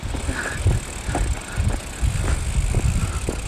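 Mountain bike being walked along a paved path: scattered clicks and rattles over a low rumble.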